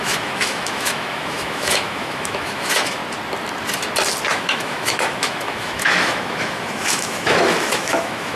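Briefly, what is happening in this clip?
Fixed-blade bushcraft knife whittling and scraping down the thick end of a peeled wooden stick: irregular short scrapes and clicks of the blade on the wood.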